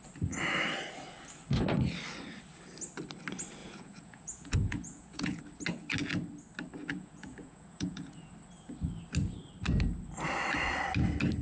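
Scattered metal clicks and knocks from handling U-joint parts and the drive shaft yoke during assembly, with a short scraping sound about half a second in and another near the end.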